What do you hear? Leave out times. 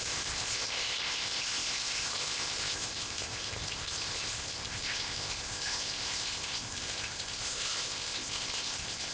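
Cornflour-coated chicken wings frying in hot oil in a wok.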